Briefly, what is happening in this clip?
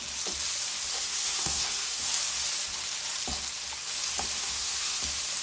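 A spoon stirring and tossing stir-fried dried shrimp, garlic scapes and walnuts in a hot nonstick wok. It scrapes and taps the pan now and then while the food keeps sizzling, the burner already switched off.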